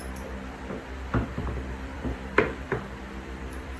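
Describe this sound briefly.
Panther gaming chair armrest and seat being fitted together by hand: scattered light clicks and knocks of plastic and metal parts.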